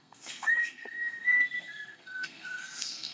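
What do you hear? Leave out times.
Whistling: a short run of held notes stepping up and down in pitch, over rustling noise and a few sharp clicks.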